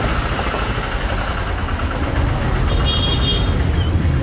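City street traffic: a steady low rumble of vehicle engines that grows a little louder toward the end, with a faint high tone about three seconds in.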